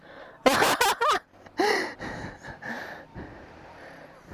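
A person's short, breathy exclamations and gasps: two loud bursts about a second in and another just before two seconds, then fainter breaths.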